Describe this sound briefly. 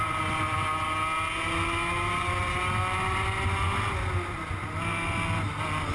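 A 100cc two-stroke kart engine at racing speed, heard onboard. Its pitch drops each time the driver lifts for a corner and climbs again as he accelerates out.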